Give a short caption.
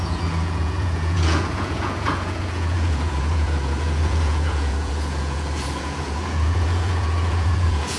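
Peterbilt 320 front-loader garbage truck's natural-gas engine running low and steady.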